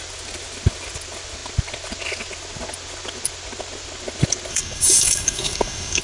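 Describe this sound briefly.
A steady low hum with a few faint clicks and a brief crackle as paste flux is dabbed onto the through-hole solder pads of a circuit board.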